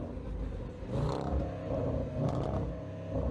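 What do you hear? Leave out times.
Range Rover Sport's exhaust as the stationary engine is revved in about a dozen sharp blips, each climbing quickly and dropping back to idle between them.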